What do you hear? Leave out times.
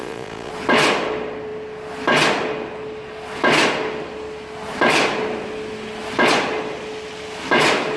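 Diesel impact pile hammer driving a steel pile.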